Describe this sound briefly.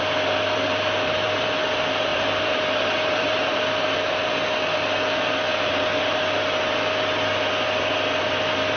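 Vacuum cleaner motor running steadily with a constant whine, its brush attachment working over the fins of an air conditioner's evaporator coil.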